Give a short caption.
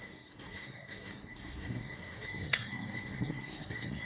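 Electric drive motors and linear actuators of a self-levelling wheeled work platform running, with a faint steady high whine and irregular small ticking clicks.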